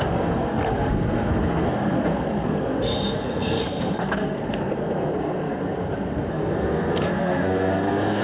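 Inline skate wheels rolling over pavement: a steady, rough rumble with a few sharp clicks. A brief high-pitched tone sounds about three seconds in, and a low hum comes in near the end.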